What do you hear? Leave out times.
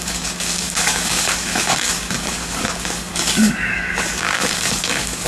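Corrugated cardboard wrapping and a plastic bag crinkling and rustling as a parcel is pulled apart by hand, with scattered sharp crackles and bits of tearing.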